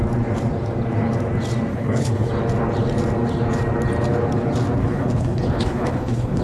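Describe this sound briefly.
Footsteps of several people walking on a paved quay: scattered knocks of shoes and sandals over a steady low drone.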